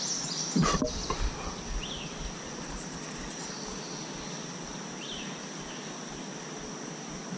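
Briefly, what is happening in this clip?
A steady, high-pitched insect drone over quiet marsh ambience, with a few faint bird chirps.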